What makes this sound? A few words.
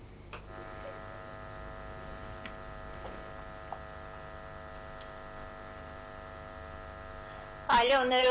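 phone line hum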